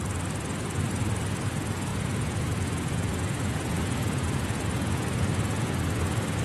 Soundscapes > Nature
Grasshoppers and crickets chirp in a field
Recorded with TASCAM DR100mk2 +rode stereo mic . Night time field grasshoppers crickets